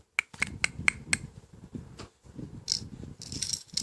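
A quick run of about five sharp clicks in the first second and a half, then a short high hissing rustle near the end.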